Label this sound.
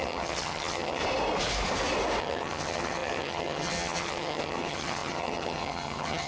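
freight train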